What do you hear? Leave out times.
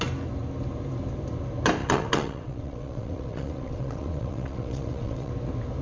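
Steel ladle stirring curry in a metal pan, knocking against the pan.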